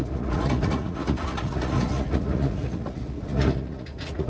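Sailboat sheet winch clicking in quick irregular bursts as a sheet is hauled in and trimmed after a tack, over a steady rush of wind and water.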